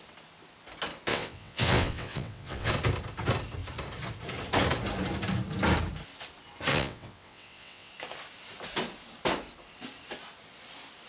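Wooden drawers being slid into an IKEA Hemnes chest of drawers on their metal runners. The drawer box scrapes and rumbles along the runners with sharp wooden knocks between about one and a half and six and a half seconds in, followed by a few separate knocks as drawers are pushed home.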